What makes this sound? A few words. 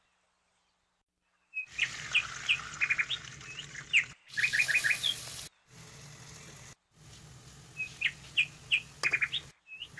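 bird chirps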